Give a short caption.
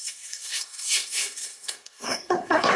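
Hand work on a wooden workbench: scattered taps and clicks as small pieces are handled and set down.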